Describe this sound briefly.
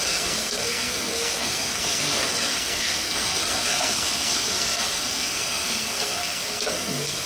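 Chopped onion frying gently in oil in an aluminium saucepan, a quiet steady sizzle, with a wooden spoon stirring and lightly scraping the pot now and then.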